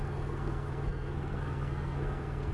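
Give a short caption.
Harley-Davidson Road Glide ST's Milwaukee-Eight 117 V-twin engine running steadily at a constant pitch, with even road or wind noise above it.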